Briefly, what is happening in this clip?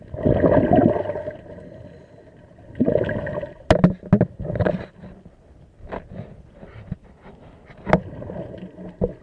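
A scuba diver's regulator exhaling, heard underwater.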